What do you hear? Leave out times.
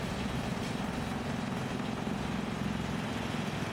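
Rotexmaster YGX2113 industrial drum wood chipper running steadily, its electric-motor-driven drum giving a constant loud mechanical hum, mixed with the engine of an excavator working alongside.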